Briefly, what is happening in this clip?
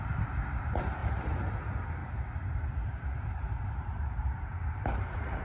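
1998 BMW 740iL's V8 running as the car drives away.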